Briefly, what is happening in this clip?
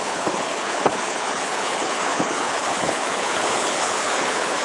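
Heavy hurricane-driven storm surf breaking continuously.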